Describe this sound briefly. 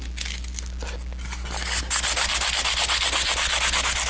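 Hand sanding with 80-grit sandpaper on a stiff closed-cell foam block.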